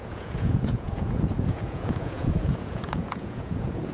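Wind buffeting a handheld camera's microphone outdoors, an uneven low rumble, with two short clicks a little after three seconds.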